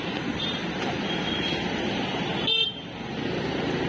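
Busy street traffic noise from passing motorbikes and auto-rickshaws, with one short horn toot about two-thirds of the way through, the loudest sound.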